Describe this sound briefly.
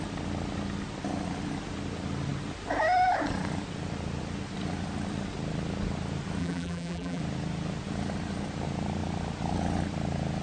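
Ragdoll kitten purring steadily, close up, while being stroked.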